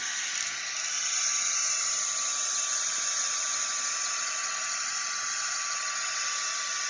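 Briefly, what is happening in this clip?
Sculpfun S30 Pro diode laser engraver running while it engraves plywood: a steady airy hiss from its air assist with a whir from the moving laser head.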